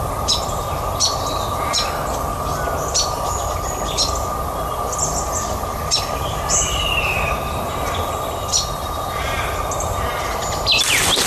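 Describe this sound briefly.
Birds calling in the bush.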